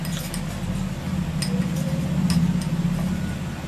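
Steel spoon stirring a thick, oily spice paste in a ceramic bowl: a few faint, scattered clicks of the spoon against the bowl over a low steady hum.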